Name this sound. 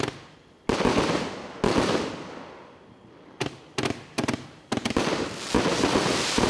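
fireworks cake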